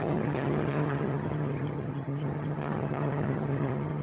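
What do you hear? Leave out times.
A train running on rails: a steady low rumble with scattered sharp clacks, slowly growing quieter.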